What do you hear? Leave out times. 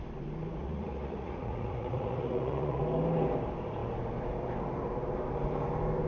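A car on the move.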